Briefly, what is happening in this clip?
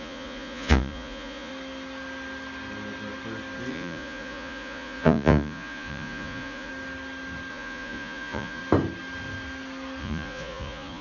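A bee vacuum runs with a steady motor hum.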